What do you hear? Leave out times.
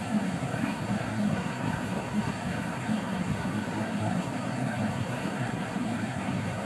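Battered chicken deep-frying in hot oil in a wok: a steady, unbroken sizzle over a low rumble.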